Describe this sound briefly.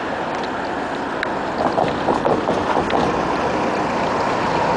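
Road traffic: a steady rush of passing cars.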